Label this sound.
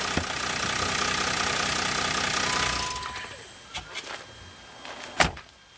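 engine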